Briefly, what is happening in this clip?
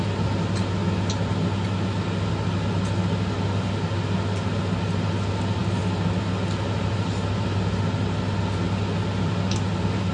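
Steady low electrical hum of a running appliance, unchanging throughout, with a few faint light clicks now and then.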